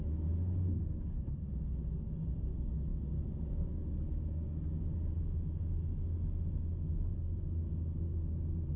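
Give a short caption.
Car driving in city traffic.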